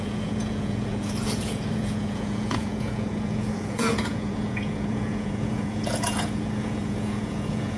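Glass canning jars and kitchen utensils: a single sharp clink about four seconds in, with a few faint knocks around it, over a steady low hum.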